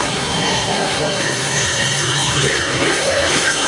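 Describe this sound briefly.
Align T-Rex 600 nitro RC helicopter flying overhead: its two-stroke glow engine and rotor blades run continuously. Their pitch keeps rising and falling with throttle and blade-pitch changes during 3D aerobatics.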